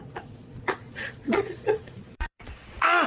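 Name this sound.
laughter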